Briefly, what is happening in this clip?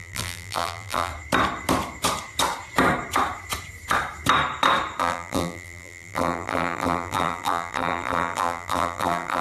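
Pestle pounding garlic, salt, sugar and green bird's-eye chilies into a paste in a stone mortar.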